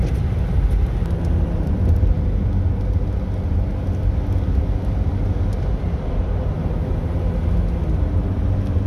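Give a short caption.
Steady road and tyre rumble of a car driving at highway speed, heard from inside the cabin.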